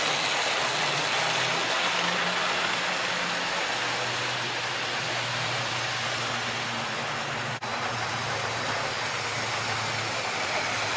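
Model railway trains running: a steady whirring rumble of electric motors and wheels on the track. It grows louder near the end as a model steam locomotive comes up close on the nearest line.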